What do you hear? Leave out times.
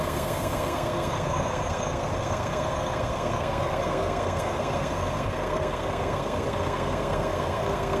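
Heavy diesel engine running steadily as a mobile crane lifts a rail ore car off a semi-trailer.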